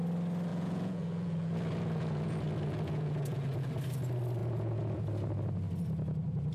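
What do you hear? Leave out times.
1957 Chevrolet Bel Air's small-block V8 running straight off open headers with no exhaust pipes, heard from inside the cabin and extremely loud.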